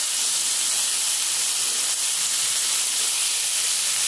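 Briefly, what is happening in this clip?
Meat, tomatoes and onions sizzling steadily as they sauté in a hot pot, with occasional short knocks and scrapes from a wooden spoon stirring them.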